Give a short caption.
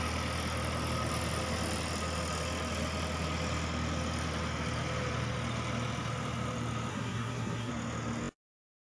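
Road traffic with a steady low engine hum.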